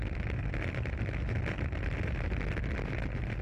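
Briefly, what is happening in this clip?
Steady wind noise over a GoPro Hero 3+ camera's microphone on a bicycle descending at speed, a loud unbroken low rumble mixed with the hiss of tyres on asphalt.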